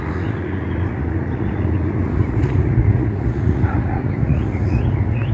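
Outdoor ambience: a steady low rumble, with a few short rising bird chirps about four and a half seconds in.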